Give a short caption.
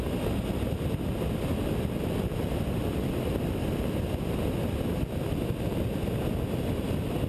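Honda ST1300 V4 sport-touring motorcycle cruising at steady highway speed: a constant low rush of wind on the microphone mixed with engine and road noise.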